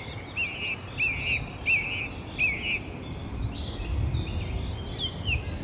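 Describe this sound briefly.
Birds singing: many quick chirps and trills, some falling in pitch, over a steady hiss.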